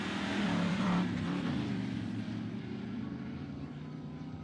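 Two 4x4s, a Toyota Land Cruiser 70-series double-cab among them, pulling away hard from a drag-race start line with engines at full throttle. The engine note drops in pitch about one and a half seconds in, and the sound fades as they race off down the strip.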